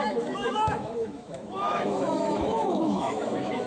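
Several men's voices calling out and chattering over one another, with a couple of brief sharp knocks about a second in.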